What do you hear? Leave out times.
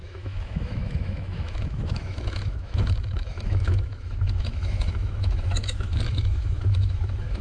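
Mountain bike rolling over a rough grassy trail, heard from a camera mounted on the bike: a continuous low rumble with wind buffeting on the microphone, and frequent small clicks and knocks from the bike rattling over bumps.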